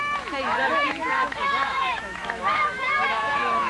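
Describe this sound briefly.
A crowd of children shouting and calling out at once: many high-pitched voices overlapping without a break, no single voice standing out.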